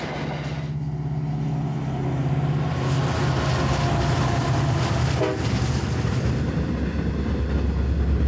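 Heavy iron ore trains passing close by: diesel-electric locomotives drone at a steady pitch over the roll of loaded ore wagons on the rails. About halfway through, a lower and louder engine drone takes over as another locomotive comes by.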